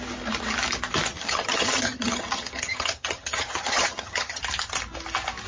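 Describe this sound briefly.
Doll packaging and small plastic accessories being handled and unwrapped: a quick, irregular run of clicks, taps and crinkly rustles.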